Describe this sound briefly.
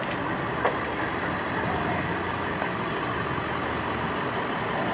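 Fire-rescue truck's engine running steadily as it drives slowly past at low speed.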